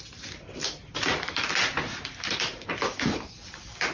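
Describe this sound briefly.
Large sheet of taped-together paper rustling as it is folded and the crease pressed flat by hand, in short irregular swishes and crinkles.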